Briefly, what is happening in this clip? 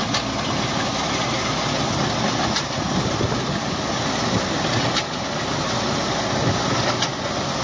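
Tractor engine running as it drives a tractor-mounted reaper-binder cutting standing wheat, with the machine's mechanical rattle.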